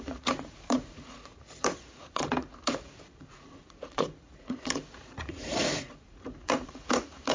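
Homemade glue slime being kneaded and pressed by hand, giving off irregular sharp clicks and pops, about two a second, with one longer, softer squish a little before six seconds in.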